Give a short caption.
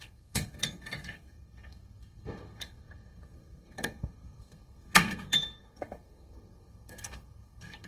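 Needle-nose pliers clinking and scraping against the metal retaining clip and hardware of drum-in-disc parking brake shoes as the clip's tabs are bent over: irregular sharp metallic clicks.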